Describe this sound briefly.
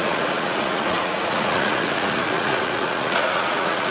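Hydraulic scrap-metal baling press running: a steady, even noise from its electric motor and hydraulic pump.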